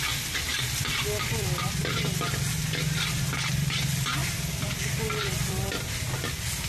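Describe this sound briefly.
Egg, greens and pork bits sizzling in a wok while a metal spatula scrapes and clanks against the pan.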